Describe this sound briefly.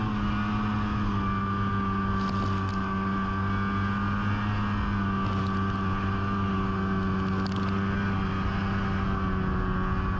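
Snowmobile engine running steadily under way through deep snow.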